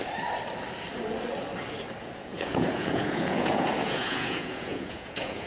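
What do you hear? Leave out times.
Ice hockey play: skate blades scraping and carving the ice, with a few sharp clacks of sticks and puck.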